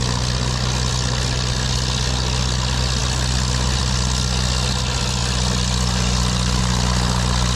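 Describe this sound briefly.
Case 830 tractor engine running steadily at an even working speed while driving its snowblower.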